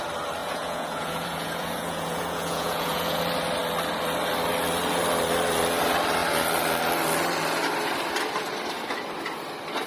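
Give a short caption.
Diesel engines of a JCB 3DX backhoe loader and a farm tractor running under load in loose soil.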